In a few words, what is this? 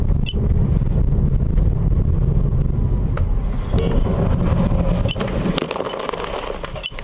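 car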